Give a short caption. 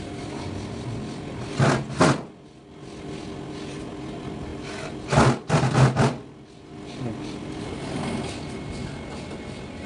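Cordless drill driver running in short bursts, driving screws into the sheet-metal casing of an air-conditioner outdoor unit.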